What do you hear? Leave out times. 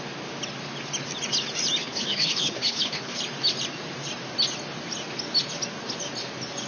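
Village weavers chattering.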